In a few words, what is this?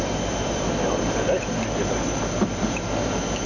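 turboprop engine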